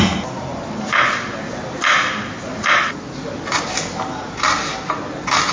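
Kitchen knife slicing a shallot on a wooden chopping board: each cut ends in a sharp knock of the blade on the board, at an even pace of about one a second, with a few softer taps between.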